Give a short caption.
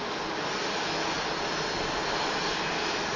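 Boeing 787-9 airliner landing: steady jet-engine noise with a held whining tone as it comes in over the runway threshold, touches down and rolls out.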